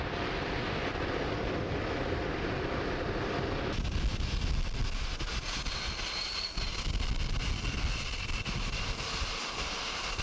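Jet aircraft engines running steadily, with wind on the microphone. The sound changes abruptly about four seconds in, after which a high engine whine is heard.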